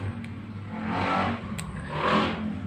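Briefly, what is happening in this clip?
Plastic and metal Beyblade Burst parts being handled and snapped together by hand.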